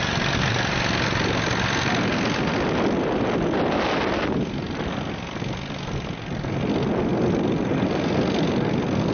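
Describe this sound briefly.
Wind buffeting the camera microphone.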